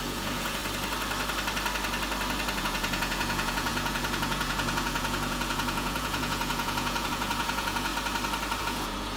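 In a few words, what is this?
grinder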